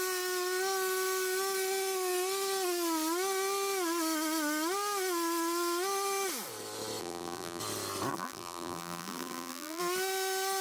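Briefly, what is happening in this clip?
Stihl two-stroke chainsaw running at high revs while carving into a log, its pitch sagging now and then as the chain loads up in the cut.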